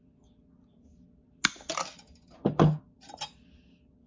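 Side cutters snipping through 16-gauge armature wire: one sharp snap about one and a half seconds in, followed by light clicks of the wire being handled and a heavier knock a little before three seconds in.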